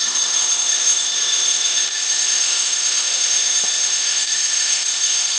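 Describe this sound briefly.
Homemade CNC router spindle whining steadily at a high pitch while its small end mill cuts into a wooden block.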